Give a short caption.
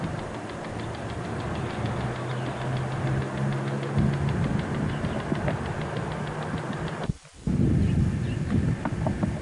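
Wind buffeting the camcorder microphone.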